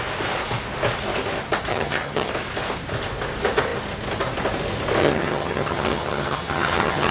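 Leather jacket and silky dress fabric rustling and creaking as they are handled and rubbed, with many small clicks and scrapes.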